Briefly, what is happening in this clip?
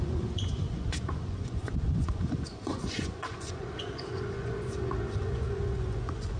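Tennis rally on a hard court.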